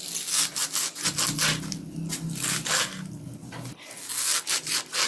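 Kitchen knife chopping fresh fenugreek leaves on a wooden cutting board, a run of short cuts about two to three a second as the greens are cut coarsely.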